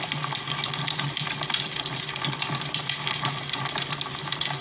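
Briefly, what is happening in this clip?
Fire crackling: a dense, irregular stream of small pops and snaps over a steady hiss, with a low steady hum underneath.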